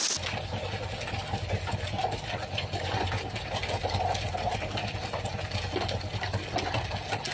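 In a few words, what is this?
engine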